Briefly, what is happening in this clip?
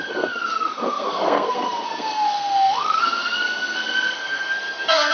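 Fire engine running with its siren on: a wail that rises quickly and winds down slowly, over and over, broken by several blasts of the air horn.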